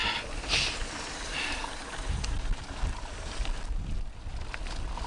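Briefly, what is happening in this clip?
Wind buffeting the camera microphone, with mountain-bike tyres rolling and rattling over a loose gravel and chalk track while riding downhill at speed.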